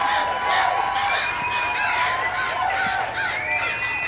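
A flock of geese honking overhead, many calls overlapping without a break.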